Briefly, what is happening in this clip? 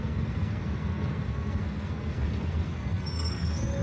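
Scania L113CRL city bus's rear-mounted diesel engine running, heard from inside the passenger cabin as the bus drives.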